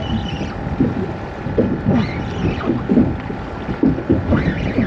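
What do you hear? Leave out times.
Choppy water slapping irregularly against a small boat's hull, with wind buffeting the microphone.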